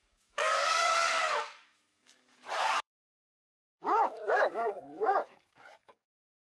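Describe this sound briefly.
Dog barking and yelping.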